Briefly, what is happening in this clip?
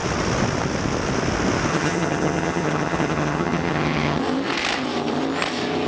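Drag-racing car engines at wide-open throttle: first a full-throttle pass heard from on board the car.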